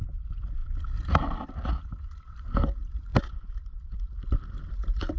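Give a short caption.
Wind buffeting the microphone of a camera mounted on a swaying fishing rod.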